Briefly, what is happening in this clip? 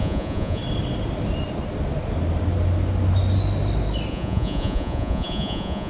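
Departing electric commuter train heard receding. A steady low rumble runs under the station's background noise.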